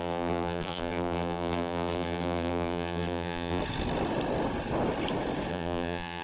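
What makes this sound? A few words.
wind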